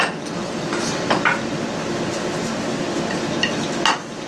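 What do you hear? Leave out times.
Wooden rolling pin rolling out dough on a floured board: steady rolling with about seven sharp wooden knocks.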